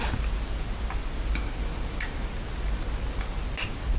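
Light clicks and taps as a boxed plastic blush compact is handled and opened: about five separate clicks, the sharpest near the end.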